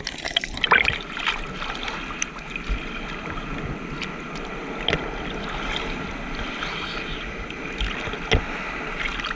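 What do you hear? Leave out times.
Sea water sloshing and gurgling around the microphone in waves on a reef.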